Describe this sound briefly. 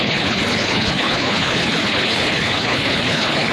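Rushing floodwater, a loud steady roar.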